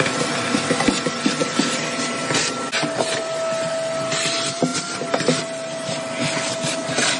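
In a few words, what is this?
vacuum cleaner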